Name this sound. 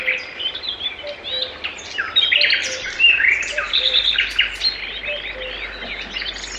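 birds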